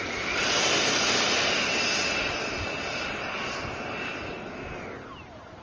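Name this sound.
ducted fan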